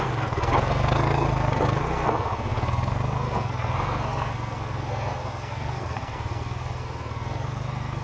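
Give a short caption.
Dual-sport motorcycle engines running: one bike passes close early on and its engine fades as it rides off up the trail, while a low, steady engine note carries on underneath.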